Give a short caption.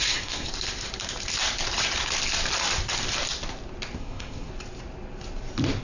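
A foil trading-card pack wrapper being torn open by hand and crinkled as it is peeled back, in irregular faint rustles and crackles.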